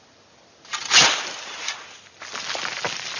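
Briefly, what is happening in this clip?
Digging in loose, crumbly soil: gritty crunching and shifting dirt.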